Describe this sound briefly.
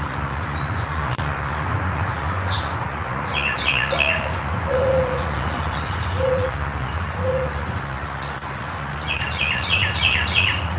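Backyard birdsong.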